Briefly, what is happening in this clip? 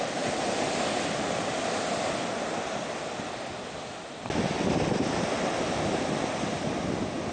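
Ocean surf breaking and washing up a sandy beach, mixed with wind buffeting the microphone.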